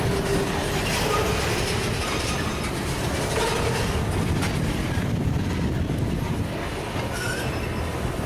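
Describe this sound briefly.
Freight train of covered hopper cars rolling past close by. There is a steady rumble of steel wheels on rail with clicking over the rail joints.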